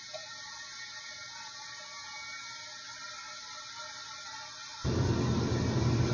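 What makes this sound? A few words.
sound level meter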